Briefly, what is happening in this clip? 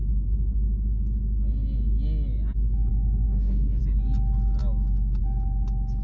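Car cabin.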